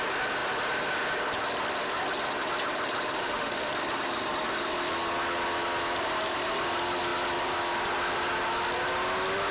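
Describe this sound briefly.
Go-Ped GSR25 stand-up scooter's small two-stroke engine with a new exhaust pipe, running loud under the rider.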